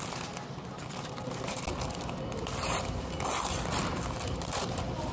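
Paper sandwich wrapper crinkling and tearing as hands pull it open halfway around the middle of the sandwich, getting louder from about one and a half seconds in with a few sharper crinkles.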